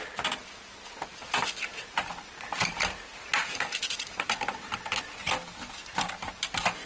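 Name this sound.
handling noise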